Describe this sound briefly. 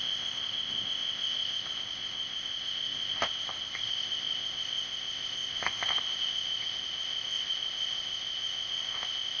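Night insects, crickets, chirring in a steady, continuous high-pitched chorus that never breaks, with a few scattered sharp clicks.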